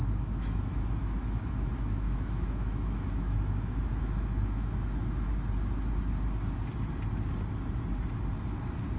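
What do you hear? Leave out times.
Steady in-cabin noise of a Boeing 737-900ER on final approach: a low rumble of airflow and its CFM56-7B turbofan engines, with a faint high whine that wavers slightly in pitch.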